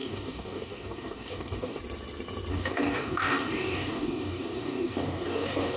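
Bori in mustard-and-poppy-seed gravy simmering and bubbling in a pan under a glass lid, with two short clicks about two and a half seconds in; the bubbling grows louder near the end.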